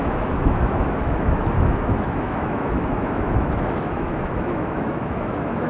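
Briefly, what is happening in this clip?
Jet noise from a Boeing 737 airliner's turbofan engines on final approach, a steady rushing sound as the plane descends away toward the runway.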